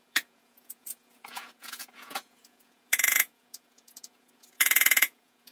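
A spoon scraping and knocking Greek yogurt off a plastic measuring cup: scattered clicks, then two short rattling bursts of quick taps, about three and five seconds in.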